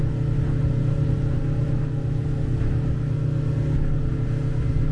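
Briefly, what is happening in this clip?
Boat engine running steadily at cruising speed: a deep, even drone with a steady higher hum over it, heard from inside the small pilothouse cabin.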